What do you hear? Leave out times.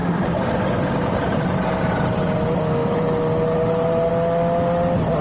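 Motorcycle engine heard from the rider's own seat while under way, over loud wind rush.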